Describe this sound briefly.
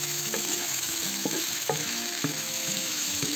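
Carrot and bell pepper strips sizzling steadily in hot oil in a cast-iron kazan, stirred with a wooden spatula that scrapes and ticks against the metal a few times.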